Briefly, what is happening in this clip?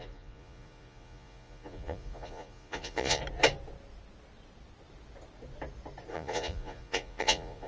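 Metal clicks and clinks from hand tools on a threaded pipe fitting of a bore pump, coming in short clusters of a few sharp clicks with pauses between.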